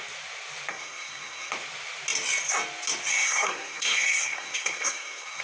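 A metal spatula scraping and knocking against a metal kadai while stirring grated coconut wetted with milk. It is an irregular run of scrapes and clinks, busiest and loudest in the middle.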